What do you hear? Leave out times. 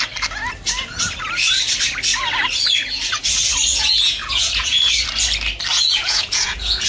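Budgerigars chattering, a continuous stream of quick chirps and warbles, with many small clicks mixed in.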